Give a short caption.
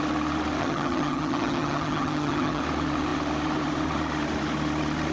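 1979 Johnson 100 hp two-stroke V4 outboard running steadily at low speed.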